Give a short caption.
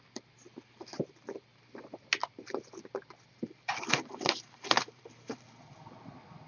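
Plastic model kit boxes and bagged plastic runners being rummaged through and opened by hand: a string of irregular clicks, taps and rustles.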